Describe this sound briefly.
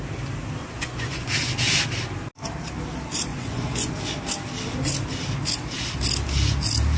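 Large dressmaking shears cutting plain woven fabric along a pinned paper pattern, in runs of quick repeated snips with short pauses between them.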